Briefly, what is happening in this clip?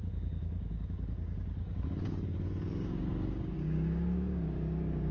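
Polaris RZR Turbo side-by-side engine running.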